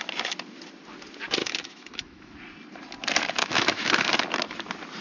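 Plastic bag of shredded cheese crinkling as it is handled and shaken, in several bursts with the loudest about two and a half to four and a half seconds in, over the steady low rush of the lit camp stove burner.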